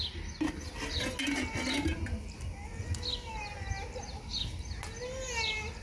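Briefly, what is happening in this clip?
Hands slapping and patting a ball of roti dough between the palms to flatten it.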